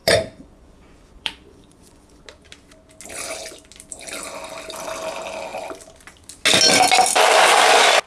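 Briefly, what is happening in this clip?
Glass and ice sounds of a drink being made in a stemmed wine glass.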